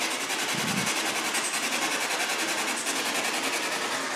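Steady static hiss chopped by rapid, even pulses, with a short dull knock about a second in.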